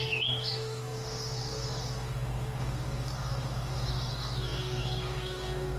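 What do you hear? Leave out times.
Fantasy ambience.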